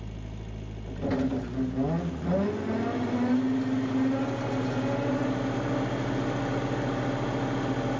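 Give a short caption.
Kubota tractor idling.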